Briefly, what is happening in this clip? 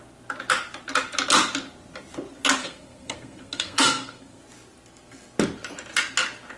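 Metal clicking and clinking as a bolt is fitted and turned by hand into an elliptical trainer's metal rear stabilizer.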